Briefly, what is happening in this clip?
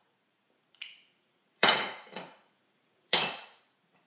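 Irregular hard knocks, about eight of them, the loudest three with a short ringing tail.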